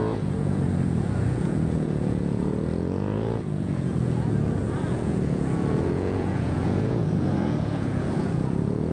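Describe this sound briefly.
Honda Grom's small single-cylinder four-stroke engine revving up and down again and again as the bike accelerates and brakes between tight cone turns.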